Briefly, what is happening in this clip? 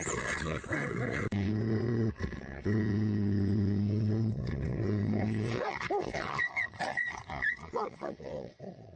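A wolf and a Tibetan mastiff growling over food.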